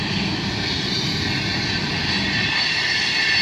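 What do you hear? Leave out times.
Cars of a long Canadian Pacific freight train rolling slowly past, giving a steady, even rail noise with no break.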